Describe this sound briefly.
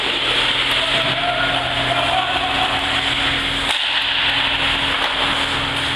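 Indoor ice hockey game ambience: a steady hiss with a constant low hum, skates on the ice, a few sharp clacks of sticks and puck, and faint shouts.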